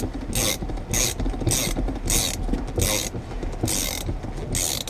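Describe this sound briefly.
Ratchet wrench cranking a windshield cut-out line winder mounted on a suction cup.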